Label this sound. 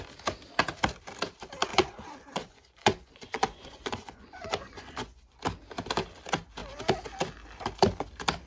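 crackling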